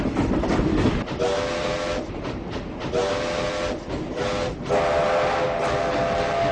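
Train whistle sounding a chord of several notes in blasts, two shorter ones and then a long one in the last two seconds, over the running noise of a train.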